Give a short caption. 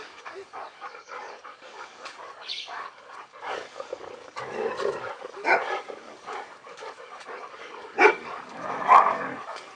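A dog barking in short bursts, several times.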